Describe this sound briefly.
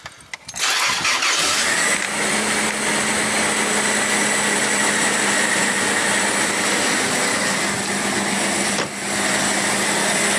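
Cold start of a Toyota 1FZ-FE 4.5-litre straight-six.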